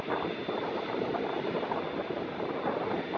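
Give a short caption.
Airbus A380's four Engine Alliance GP7200 turbofan engines running at taxi power as the jet taxis: a steady jet-engine noise with a thin high whine.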